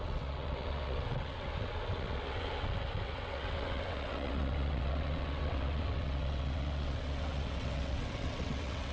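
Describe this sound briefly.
Tractor diesel engine running steadily under load while its front loader pushes a heap of dirt and sod.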